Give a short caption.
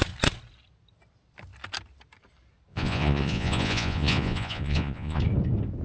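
Metal tools and bolts clinking, clanking and rattling during hand work on a tractor's steel parts, in sharp knocks and rapid runs of strikes.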